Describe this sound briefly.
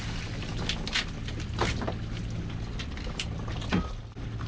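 A string of lobster pots being hauled aboard a small fishing boat: the hauling rope creaks and clicks as it comes in.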